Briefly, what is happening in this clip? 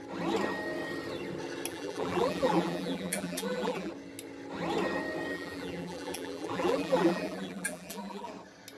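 TVM802A desktop pick-and-place machine at work.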